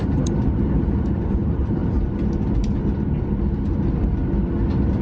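Cabin noise of a jet airliner taxiing: a steady low rumble from the engines and the wheels rolling, with light clicks and rattles throughout.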